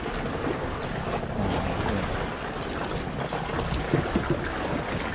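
Steady wind and sea noise aboard a small wooden fishing boat on open water, with a low rumble and a few light knocks of fishing gear being handled.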